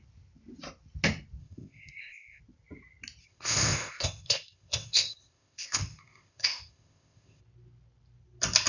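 Sharp clicks of a Harbor Breeze Lansing ceiling fan's pull-chain switches being pulled, with the chain rattling, ending in a quick cluster of clicks. A faint low hum from the fan motor comes in during the second half as the blades start to turn.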